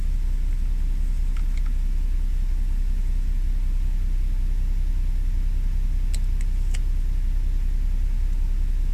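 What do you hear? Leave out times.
Audi S7's engine idling, a steady low rumble heard from inside the cabin.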